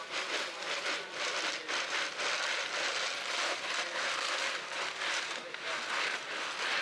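Busy outdoor market ambience: a crowd's indistinct chatter mixed with a continuous crackling, hissing noise.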